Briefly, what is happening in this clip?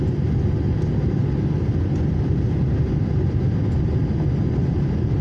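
Steady low rumble inside the cabin of a Boeing 787-8 Dreamliner on final approach, the engine and airflow noise heard from a window seat over the wing.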